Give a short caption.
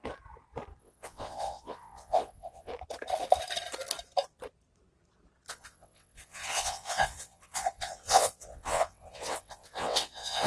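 Potato crisps being crunched and chewed, in bouts of dense crunching separated by quieter pauses.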